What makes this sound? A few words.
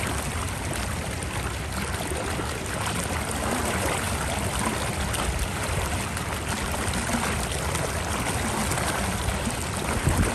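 ambient noise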